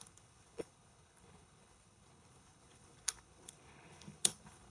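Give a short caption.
Paper cut-outs being glued onto a sheet with a glue stick and pressed down by hand on a tabletop: faint paper rustling with a scattering of light taps and clicks, a few sharper ones between them.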